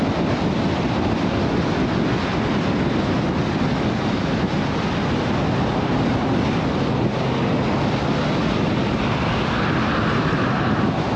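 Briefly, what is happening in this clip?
Steady road and wind noise of a car driving at highway speed: an even rush of tyres on the pavement and air past the vehicle, with no engine note standing out.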